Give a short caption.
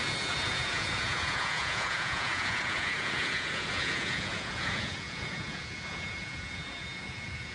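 Boeing 737 jet engines running close by with a steady high-pitched whine over a rushing noise.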